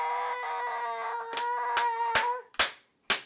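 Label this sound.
baby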